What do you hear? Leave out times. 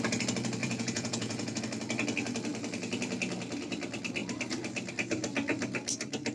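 Homemade compressed-air piston engine running fast.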